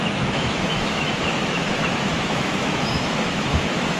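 Steady rush of water from a stream, swollen by heavy rain, pouring into the lake. A few faint, short, high bird chirps come in the first second or so.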